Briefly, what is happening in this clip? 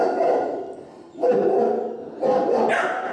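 Dog barking over and over in quick runs of sharp barks.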